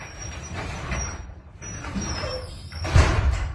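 Sectional overhead garage door closing on its opener, running with a rumble and an intermittent thin high squeal, then landing with a thud about three seconds in.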